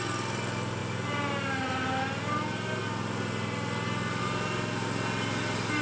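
Grasshopper 727K zero-turn mower's Kohler Command Pro 27 HP V-twin engine running steadily while the mower drives and turns, with a higher whine that sags and comes back up in pitch twice.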